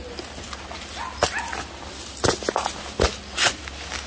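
Footsteps on a gravelly forest path: a few separate sharp crunching steps, irregularly spaced, louder in the second half.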